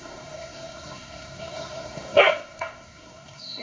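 A dog barking: one loud bark a little over halfway through, then a shorter, softer one right after.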